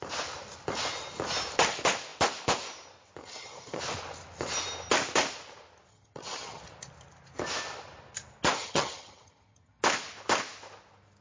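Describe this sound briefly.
Pistol shots fired in quick strings of two to four, with short pauses between strings, some answered by the ringing clang of steel targets being hit.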